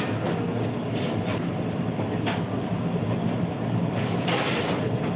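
Steady loud roar of a commercial kitchen's extractor hood fan, with a low hum and a few brief clatters; a short hiss rises over it about three and a half seconds in.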